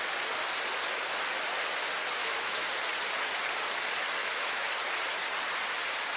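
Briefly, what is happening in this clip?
Large theatre audience applauding steadily in response to a joke.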